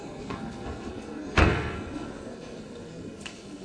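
A single loud bang about one and a half seconds in, trailing off briefly in a large hall, over the steady murmur of people talking.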